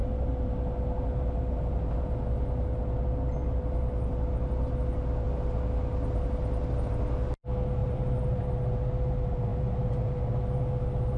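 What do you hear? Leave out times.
Massey Ferguson 7244 combine harvester running steadily while harvesting wheat: a constant deep engine drone with a steady whine held on one pitch.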